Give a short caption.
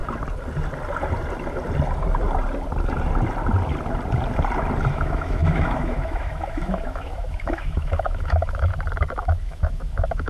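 Muffled sloshing and gurgling of lake water heard underwater through a waterproof camera's housing, with scattered clicks.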